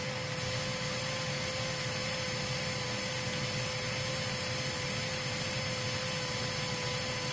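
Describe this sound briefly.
Hoover Z400 vacuum cleaner motor spinning up.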